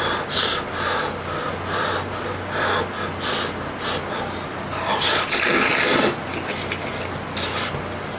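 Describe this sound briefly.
A person eating ramen noodles from the soup.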